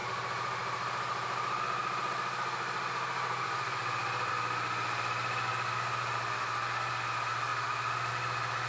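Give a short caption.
2015 Kawasaki Vulcan S's parallel-twin engine: a faint hum with the ignition on.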